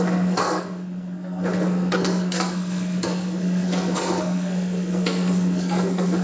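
Metal ladle knocking and scraping against a wok as vegetables are stir-fried, in repeated irregular clangs a few times a second, over a steady low hum.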